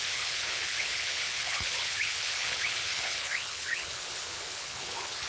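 A bird gives about five short rising chirps through the middle, over a steady hiss.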